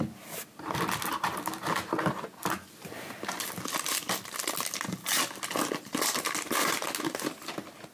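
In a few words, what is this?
card pack wrapper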